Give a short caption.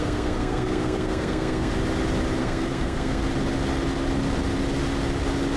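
Lifan KPR 200's single-cylinder engine running at high revs at highway speed, heard from the rider's seat under heavy wind rush.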